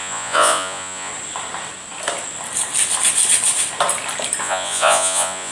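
A brush scrubbing a person's feet in short rubbing strokes, quickening around the middle, with a sharp click about half a second in.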